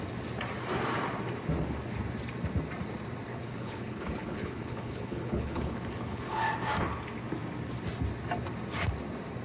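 Steady hiss of rain during a thunderstorm, with scattered light taps and clicks.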